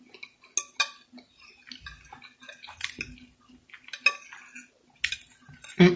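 Metal fork scraping and tapping on a glass plate in scattered light clicks, gathering up the last of the mashed potatoes and gravy.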